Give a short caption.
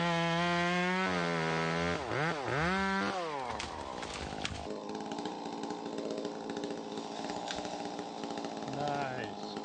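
Chainsaw up in a tree, its engine revved in quick bursts.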